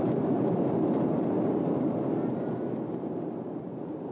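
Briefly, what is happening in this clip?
Steady cabin noise of a jet airliner in cruise, heard from a window seat.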